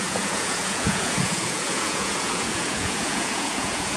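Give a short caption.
Rushing water of a mountain stream, a steady even rush, with a few faint knocks now and then.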